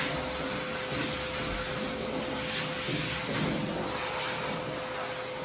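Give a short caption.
Forced-air pet dryer at a dog-wash tub running steadily, a whooshing rush of air with a constant whine from its blower motor as it dries a wet dog. A few light knocks sound over it.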